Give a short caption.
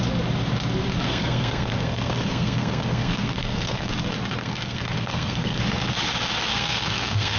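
Pea shoots sautéing in olive oil in a stainless steel skillet: steady sizzling with fine crackles.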